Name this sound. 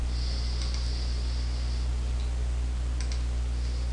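computer mouse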